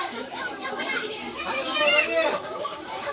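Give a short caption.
Many children's voices chattering and calling out at once.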